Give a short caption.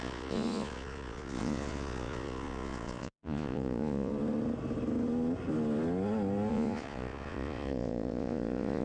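Several dirt bike engines running together, revving up and down in repeated rising and falling pitch as they ride.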